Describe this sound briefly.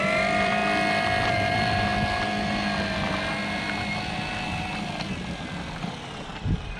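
Electric motor and propeller of an RC model plane (Flex Innovations RV8 G2 60E) taxiing on grass.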